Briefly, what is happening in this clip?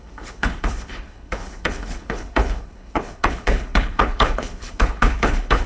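Chalk writing on a blackboard: runs of quick taps and scrapes as characters are written, broken by short pauses between runs.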